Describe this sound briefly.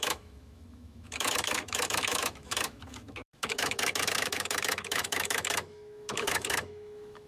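Electric typewriter being typed on in quick runs of sharp key strikes, broken by short pauses, with the machine's motor humming underneath.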